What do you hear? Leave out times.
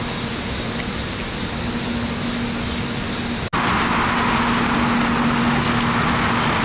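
Lawn sprinklers spraying water over a grass field.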